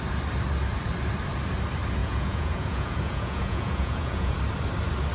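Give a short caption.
Steady airliner cockpit noise in cruise flight: the constant rush of airflow and engine hum, a dense low rumble with no breaks.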